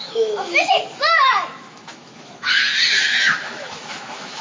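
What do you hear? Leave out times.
Children's voices calling and playing in a pool, in high, sliding tones.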